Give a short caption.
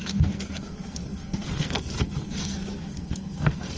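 Knife slicing venison into steaks on a plastic cutting board, with a few scattered sharp knocks of the blade and hands against the board.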